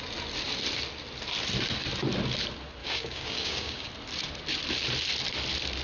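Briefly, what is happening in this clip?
Plastic wrapping around a stand mixer crinkling and rustling against molded pulp packaging as the mixer is unpacked.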